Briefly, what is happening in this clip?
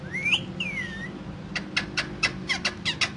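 Caged Alexandrine and ring-necked parakeets calling.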